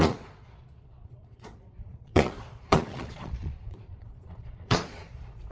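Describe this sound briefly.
Gunshots from shooters on a shooting range's firing line: about a dozen sharp cracks at irregular spacing, a few in quick pairs, each with a short echoing tail.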